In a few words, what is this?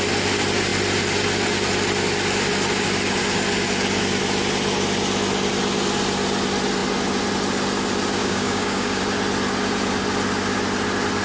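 wood chipper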